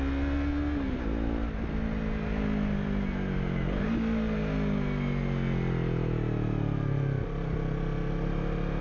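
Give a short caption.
The 321 cc parallel-twin engine of a Yamaha MT-03 riding along, its note climbing as it pulls and sinking as the throttle is rolled off.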